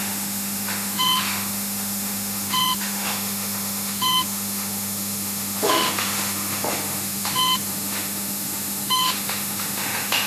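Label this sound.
heart monitor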